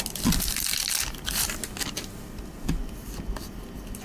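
A trading-card pack wrapper torn open, with a burst of tearing and crinkling about half a second in that lasts about a second. Soft rustles and clicks of the cards being handled follow, and a short hum of voice comes near the end.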